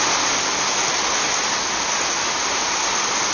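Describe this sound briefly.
Heavy rain falling steadily in a thunderstorm, recorded on a cellphone.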